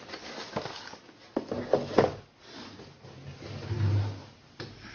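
Knocks and clinks of tooling being handled in a steel Kennedy toolbox drawer, then a low rumble about four seconds in as the drawer slides on its runners, with another knock just after.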